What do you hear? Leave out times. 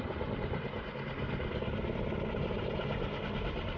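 Helicopter running continuously.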